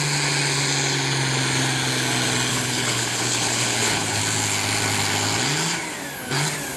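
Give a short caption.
A farm tractor's diesel engine runs at full throttle, pulling a weight-transfer sled.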